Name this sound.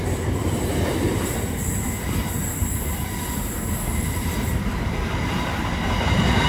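freight train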